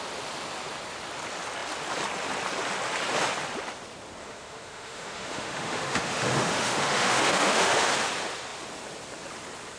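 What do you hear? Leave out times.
Surf on a sandy beach: waves washing in and falling back in slow surges, four or so.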